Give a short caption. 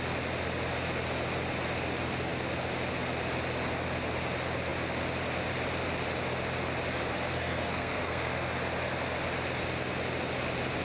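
Steady drone of a small single-engine propeller plane in flight, mixed with constant wind rush over a camera mounted outside on the wing; it does not change in pitch or level.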